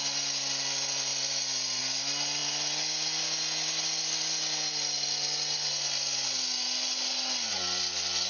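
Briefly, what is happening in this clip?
Two-stroke gas-powered cut-off saw with a blade cutting into concrete.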